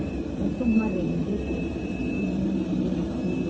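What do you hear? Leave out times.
Steady machinery or air-handling hum with a thin, high, unchanging whine, inside the submarine's steel compartments, under people's voices talking.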